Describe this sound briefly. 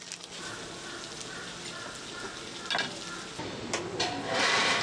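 Steady sizzling hiss from the stall's steaming pans of tteokbokki broth, with plastic packaging crinkling and a knife cutting on a wooden chopping board.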